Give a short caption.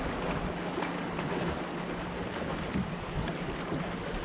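A boat running on the water: a steady low engine hum under a wash of rushing water and wind buffeting the microphone.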